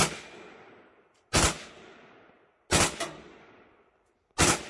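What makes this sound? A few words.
rifle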